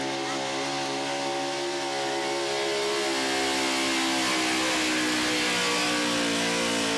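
Super stock 4x4 pulling truck's big-block V8 running flat out under load as it drags the sled. The engine note holds steady, sags in pitch about two and a half seconds in as the load builds, then climbs and holds again.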